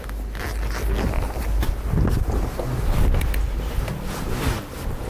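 Rustling and creaking of a black leather jacket being swung on and shrugged into, with scattered clicks of handling; the loudest rustles come about two and three and a half seconds in.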